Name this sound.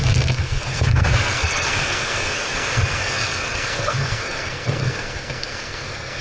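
river rapids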